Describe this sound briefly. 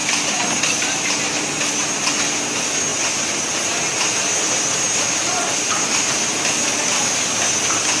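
Sheet-fed offset printing press with an anilox coating attachment running: a loud, steady mechanical clatter of rollers and gripper chain, with a constant hum and a high hiss over it.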